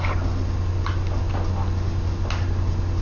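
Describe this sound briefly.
Steady low hum with about a dozen small clicks and taps, unevenly spaced.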